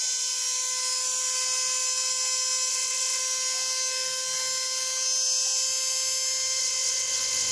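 Opened-up hair dryer running on its heat setting: a steady electric motor whine over a high hiss, as hair caught in its heating element begins to burn off.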